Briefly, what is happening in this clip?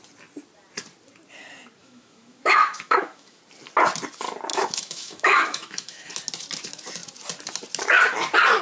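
Chihuahuas play-barking with short, sharp barks scattered through the clip.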